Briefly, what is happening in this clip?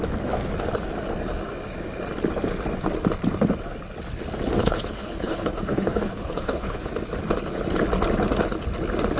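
Santa Cruz Heckler mountain bike descending a dry dirt singletrack: continuous tyre noise on the dirt with the bike's frame and chain rattling, and scattered small knocks over bumps.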